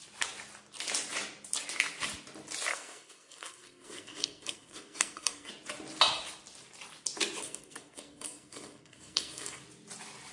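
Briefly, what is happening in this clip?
Large mass of glossy slime being squeezed, kneaded and poked by hand, giving dense, irregular sticky clicks and pops.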